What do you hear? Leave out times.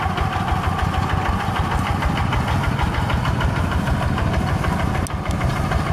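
Two-wheel hand tractor's single-cylinder diesel engine running with a fast, even chugging beat as the tractor is walked across a field, with a few sharp clicks.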